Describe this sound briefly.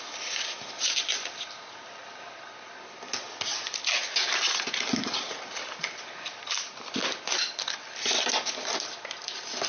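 Paper masking tape being peeled from its roll, laid and pressed along the edges of a cardstock pocket, and trimmed with small scissors: an irregular run of short rustles, peels and snips.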